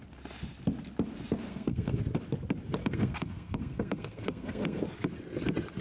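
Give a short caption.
Old asphalt shingles being torn off a roof: tear-off shovels and bars scrape and pry at the roof deck, with many irregular sharp knocks and clatter of tools and shingle debris.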